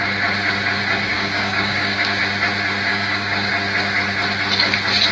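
Steady low hum of a small motor or electrical appliance, even and unchanging. A few light clicks come near the end, then one sharp tap just before it ends.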